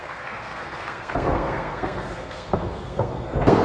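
Heavy thuds on a wrestling ring's canvas mat, three in the few seconds with the loudest near the end, over steady crowd noise in a hall.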